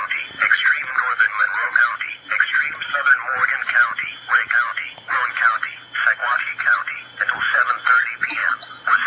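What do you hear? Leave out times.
Emergency Alert System broadcast voice reading a severe thunderstorm warning, heard through a small speaker with a thin, narrow sound over a steady low hum.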